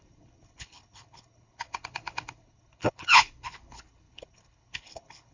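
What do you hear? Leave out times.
Glossy slime being squished and worked by hand: scattered sticky clicks and crackles, broken by a few louder, short squeaky squelches of trapped air.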